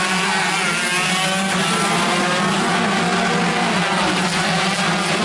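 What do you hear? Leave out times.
Several 125cc two-stroke shifter kart engines racing at high revs, their pitch rising and falling as the drivers shift and brake.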